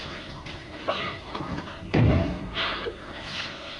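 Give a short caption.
A scuffle on a wooden floor: shuffling, knocks and thuds as a boy is held down and roughed up, with short voice sounds among them.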